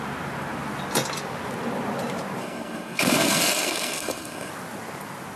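A metal-legged student chair thrown into a swimming pool: a short knock about half a second in, then a loud splash nearly three seconds in as it hits the water, the splashing dying away over about a second.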